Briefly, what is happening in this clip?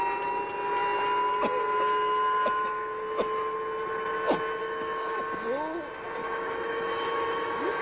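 Helicopter turbine engine starting.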